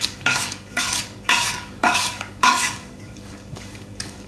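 A metal spoon stirring a thick yogurt marinade in a stainless steel bowl: a run of scraping strokes about half a second apart, each with a faint metallic ring from the bowl, easing off after about three seconds.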